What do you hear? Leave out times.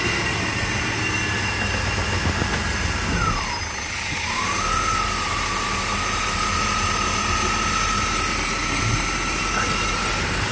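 350 small-block Chevy V8 running steadily just after starting, heard inside the bus with its engine cover open.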